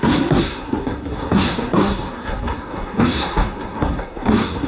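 Punches and strikes landing on padded gloves and a body protector, mostly in quick pairs, each with a short, sharp hiss of breath from the striker.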